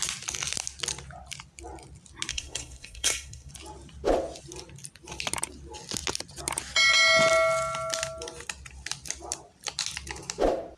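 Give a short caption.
Plastic instant-noodle seasoning sachets being torn open, crinkled and shaken over noodles in a steel bowl, with scattered clicks and taps.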